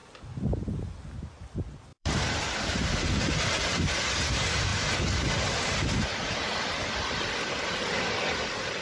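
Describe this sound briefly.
Wind gusting against a phone's microphone, heard in three cut-together clips.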